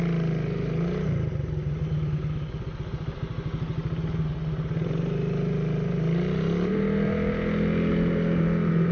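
Motorcycle engine running on the move. Its note falls away about half a second in, stays low for a few seconds, then climbs back up about five and a half seconds in and holds steady to the end.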